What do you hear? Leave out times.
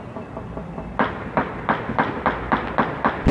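Celebratory gunfire.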